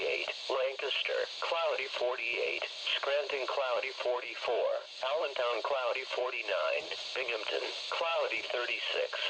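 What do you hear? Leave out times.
NOAA Weather Radio announcer voice reading a list of local weather conditions (town, sky, temperature), played through the small speaker of a Midland weather radio, so the voice sounds thin with no low end.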